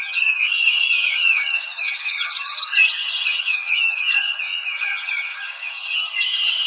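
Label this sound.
birds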